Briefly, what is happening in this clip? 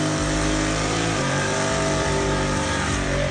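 Big-rim donk drag car's V8 engine at full throttle.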